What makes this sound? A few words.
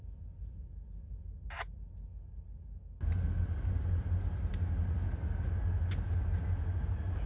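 diesel locomotive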